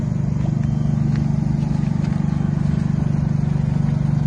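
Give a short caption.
Steady low mechanical hum that does not change throughout, typical of the aeration blower or air pump that keeps biofloc fish tanks bubbling.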